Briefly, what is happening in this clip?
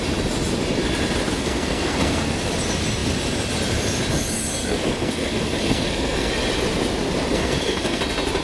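Freight train cars rolling past close by, a steady rumble of steel wheels on rail with a continual clickety-clack over the rail joints.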